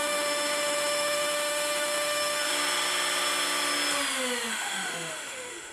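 Handheld electric router running at full speed while routing a groove in thick aluminum plate. It is switched off about three and a half seconds in, and its whine falls in pitch as the motor winds down to a stop.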